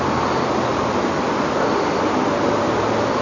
outside night ambience